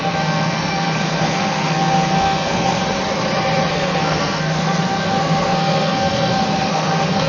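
Steady whir and hum of a running UV laser marking machine's cooling fan, with a thin steady whine through it.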